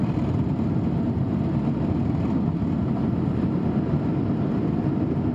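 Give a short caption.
Boeing 767-300ER's Rolls-Royce RB211 turbofans at takeoff power, heard from the cabin over the wing as a loud, steady rushing noise with faint steady whines, through the takeoff roll and liftoff.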